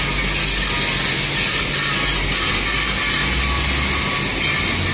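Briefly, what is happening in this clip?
TIG welding arc on a stainless steel pipe joint, hissing steadily over a low electrical hum.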